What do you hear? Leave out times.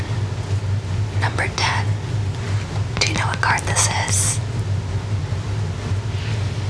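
A woman whispering softly in short spells, with a few brief rustles of cards or paper, over a steady low hum.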